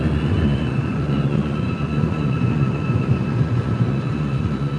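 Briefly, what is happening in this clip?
Energica electric motorcycle under way: a steady high whine from its electric motor over heavy wind noise.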